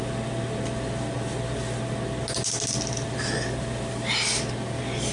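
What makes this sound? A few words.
dropped object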